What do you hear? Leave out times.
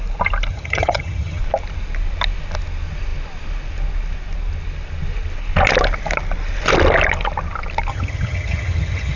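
Shallow surf sloshing and gurgling around a half-submerged camera at the waterline, over a steady low rumble, with several loud, brief splashes as small waves wash over it.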